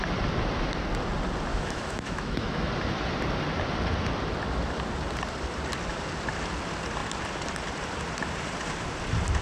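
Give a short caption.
Steady rain falling, with many individual drops ticking on a nearby surface.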